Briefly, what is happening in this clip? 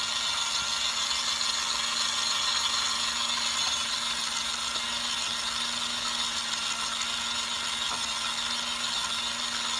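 Mini beauty-sponge washing machine, a toy-sized washer powered by two AA batteries, running steadily with a sponge in soapy water in its drum. Its small electric motor hums at one even pitch.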